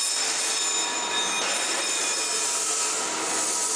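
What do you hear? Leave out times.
Hydraulic forming machine working a stainless steel cylinder: its hydraulic power unit runs with a steady whine.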